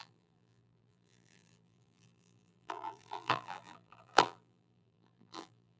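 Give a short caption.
Handling noise from cardboard boxes and plastic packaging trays with diecast model buses.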